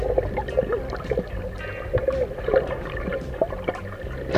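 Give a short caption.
Water gurgling and sloshing against a fishing boat's hull, irregular and churning.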